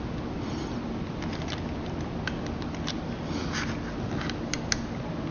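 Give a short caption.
Small sharp clicks and brief scratches of a precision screwdriver tip working at the plastic ribbon-cable connector latches on a compact camera's circuit board, flipping them open.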